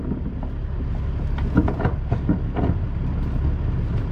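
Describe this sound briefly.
Steel transport chains clanking and rattling as they are handled and thrown over a flatbed load of steel beams. Scattered single clinks come first.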